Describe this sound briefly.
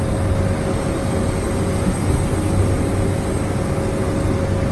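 Steady cabin noise of a Cessna Caravan's single turboprop engine and propeller on final approach, heard from inside the cabin: a constant low drone with a steady hum held above it.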